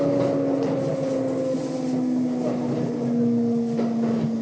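Kintetsu 1259 series train's Hitachi GTO-VVVF inverter and traction motors whining in several tones that slowly fall in pitch as the train slows on its approach to a station, over steady rolling noise from the wheels on the rails.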